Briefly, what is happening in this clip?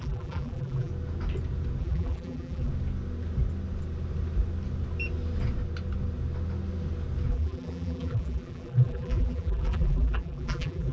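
Komatsu 901 harvester's engine and hydraulics running steadily under load, heard from inside the cab. Scattered short sharp cracks and knocks come from the C93 harvester head as it grips, fells and feeds trees.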